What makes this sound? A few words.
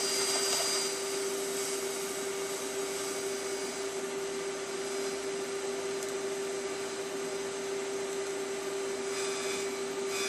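welding arc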